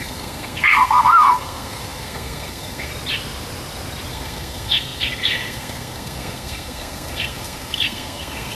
in the wetlands, Bird sounds, Traffic Sound
Zoom H2n MS+XY